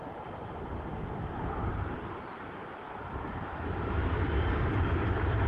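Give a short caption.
Airplane engines passing close by.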